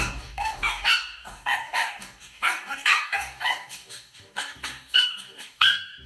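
Pug barking over and over in short, sharp barks, about two a second.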